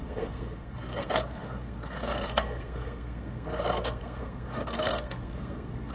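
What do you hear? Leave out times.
Fabric scissors snipping through white blouse cotton, trimming a seam allowance down to 0.5 cm. A few scattered strokes and fabric handling come first.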